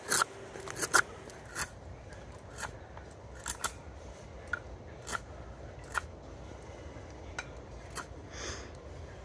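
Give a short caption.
Knife whittling wood.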